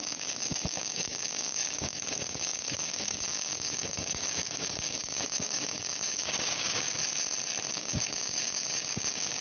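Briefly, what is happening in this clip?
CO2-shielded MIG welding arc laying a continuous straight bead on steel plate: a steady, dense crackle with a hiss underneath.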